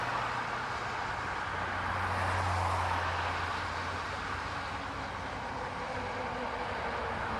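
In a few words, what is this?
road traffic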